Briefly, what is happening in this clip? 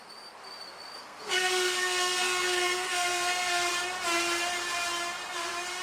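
Koleje Dolnośląskie SA134 (Pesa 218M) diesel railcar running into the station.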